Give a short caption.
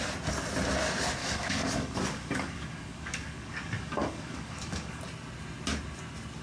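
Handling noises from a fabric wet bag and a folded plastic travel potty being taken out of it: scattered light clicks and rustles.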